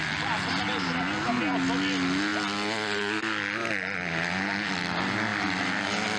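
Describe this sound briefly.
Motocross bike engines running hard, their pitch rising and falling repeatedly as riders work the throttle through the track's corners.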